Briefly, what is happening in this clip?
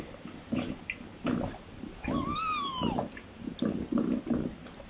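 Newborn kittens mewing.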